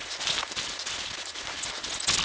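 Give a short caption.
Fast-forwarded sound of small screws being taken out of a Galaxy S4 Active's frame with a precision screwdriver: scattered quick clicks and taps under thin, high-pitched squeaky chirps from the sped-up audio.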